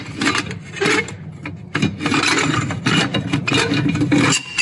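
A Soul Performance sport catalytic converter's metal pipe and flange rubbing and scraping against the exhaust mounting as it is worked into place by hand, with irregular clicks and knocks of metal on metal.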